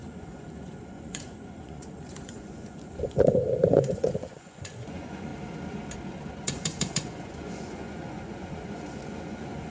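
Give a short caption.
Baby corn dropped into a steel pot of water with a splash.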